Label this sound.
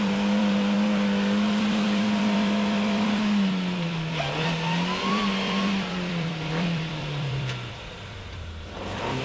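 car engine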